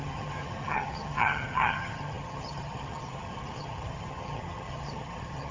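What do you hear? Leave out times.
Dog barking.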